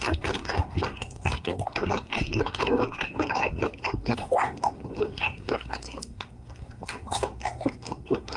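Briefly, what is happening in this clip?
Close-miked chewing of a mouthful of black bean noodles.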